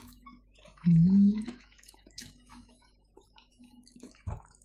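Close-up eating sounds: soft, wet chewing and mouth noises with scattered small clicks. About a second in there is a short hummed "mm" rising in pitch, the loudest sound.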